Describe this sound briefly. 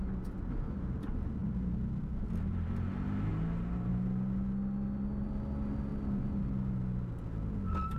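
Porsche 997 GT2's twin-turbo flat-six engine heard from inside the cockpit.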